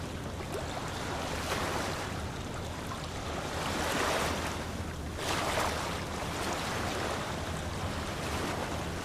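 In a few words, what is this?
ocean waves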